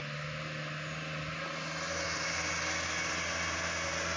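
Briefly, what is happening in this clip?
Heavy trucks loaded with sugarcane running past on a downhill stretch, their diesel engines holding a steady note that shifts in pitch a few times.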